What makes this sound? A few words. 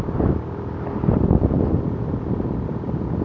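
snowmobile engine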